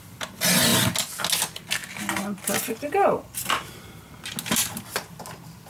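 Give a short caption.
Sliding paper trimmer cutting black cardstock.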